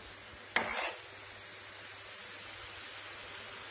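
A steel ladle clinks once against the metal kadai a little under a second in, then syrup boils in the pan with a steady, faint bubbling hiss.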